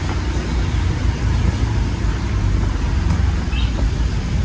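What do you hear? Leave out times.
Steady low outdoor rumble, such as distant traffic or wind on the microphone.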